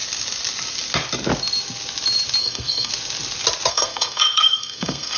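Diced vegetables and paneer sizzling in a frying pan. In the first half come a few short faint beeps from the induction hob's touch controls as the heat is turned down, and in the second half a run of clinks and knocks of utensils on the pan and the egg bowl.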